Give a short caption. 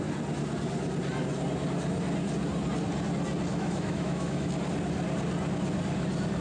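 Engine of a Lamborghini Countach-style supercar running steadily at low revs, heard close up, with a few sharp cracks over the engine note.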